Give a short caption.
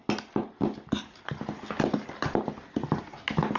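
Metal spoons clinking and scraping against a stainless steel mixing bowl as dry flour is stirred, in quick irregular taps.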